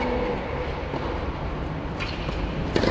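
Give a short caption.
Tennis rally.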